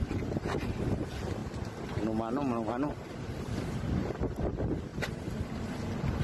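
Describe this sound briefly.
Wind buffeting the phone's microphone over a steady low rumble on a ship's deck.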